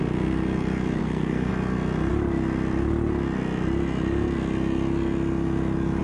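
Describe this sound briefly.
Racing mini bike's small engine running hard at high revs, held steady.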